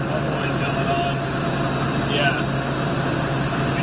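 Wind tunnel running: a steady rush of air with a constant low hum underneath.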